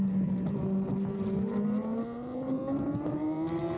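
2016 BMW S1000RR superbike's inline-four engine running hard at race pace. Its pitch holds steady for about two seconds, then rises over the next second and a half as the bike accelerates.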